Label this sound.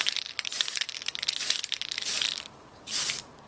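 spray paint can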